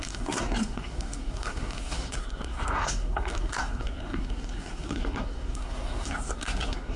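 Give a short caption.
Close-up eating of buffalo wings: wet chewing and smacking with irregular sharp bite clicks, as meat is pulled off the bone.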